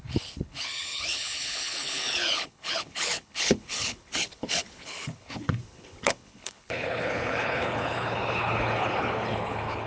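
Cordless drill/driver spinning up, running for about a second and a half and winding down, then several short bursts and clicks as it drives wood screws through a solar panel mounting foot into the RV roof. About six and a half seconds in, the sound cuts suddenly to a steady noise with a low hum.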